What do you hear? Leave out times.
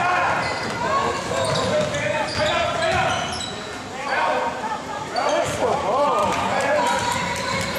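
A basketball being dribbled on a hardwood gym floor during play, with indistinct voices of players and spectators throughout.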